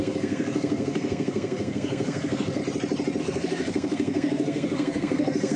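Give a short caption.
Motorboat engine running steadily at a constant speed, with a fast, even throb.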